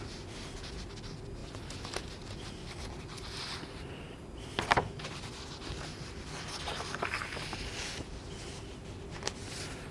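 Pages of a paperback book being leafed through, a soft paper rustle, with one brief louder snap about halfway through and a small click near the end.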